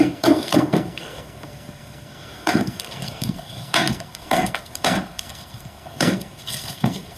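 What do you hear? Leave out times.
Homemade adze, forged from a horseshoe rasp, chopping into a wet, rotten block of wood to hollow it out.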